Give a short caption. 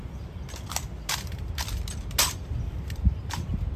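Sharp metallic clicks and clacks from an honor guard's drill, about a dozen at irregular intervals, over a steady low rumble.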